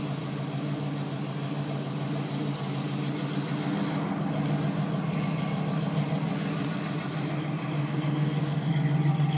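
Oldsmobile Cutlass engine idling steadily and smoothly, without shaking.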